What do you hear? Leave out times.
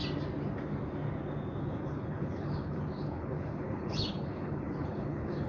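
Small birds giving scattered short chirps, a few spread through.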